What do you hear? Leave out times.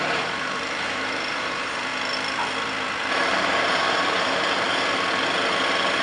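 Pneumatic jackhammers breaking up concrete, a dense continuous hammering over the steady running of the towable air compressor that drives them.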